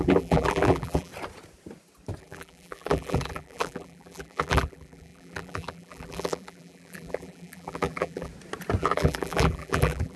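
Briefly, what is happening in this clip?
A corded hammer drill and its cord being packed into a hard plastic carry case: irregular knocks, clatter and rattles as the drill body, cord and handle bump against the case.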